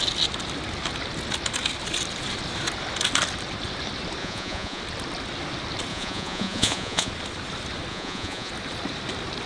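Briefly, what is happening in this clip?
Steady rushing of a flowing forest stream.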